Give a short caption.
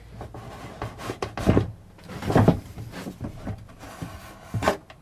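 The plastic rear housing of a Philips CM8833-II CRT monitor is being slid off its chassis, giving a few scrapes and knocks of plastic.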